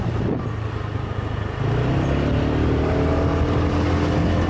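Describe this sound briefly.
A vehicle's engine running while driving along a street, with wind and road noise over the microphone.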